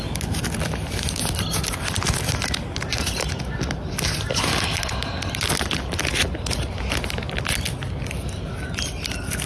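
Crinkling of a small plastic seed bag and rustling of loose compost as hands work in it, with scattered small clicks and one sharp click a little before five and a half seconds in.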